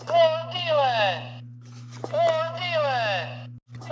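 A promotional "We're Dealin'!" talking push button playing its recorded voice clip twice through its small speaker, the voice swooping down in pitch. Under it runs a steady electrical hum from the button's speaker, which cuts out for a moment near the end.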